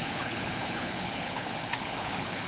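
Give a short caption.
Pickup truck engine running at low speed as it slowly tows a loaded car trailer across a yard.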